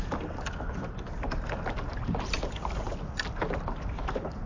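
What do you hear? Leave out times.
Scattered small clicks and knocks of fishing gear being handled in a small boat, over a steady low rumble.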